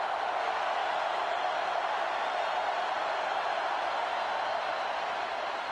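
Stadium crowd noise: a steady wash of many voices from a large football crowd, easing slightly near the end.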